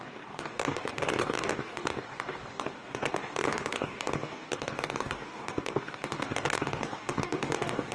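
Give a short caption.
Fireworks display.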